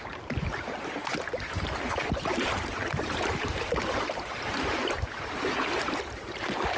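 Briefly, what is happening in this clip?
Small wind-driven waves on a lake lapping, with irregular little slaps and splashes of water.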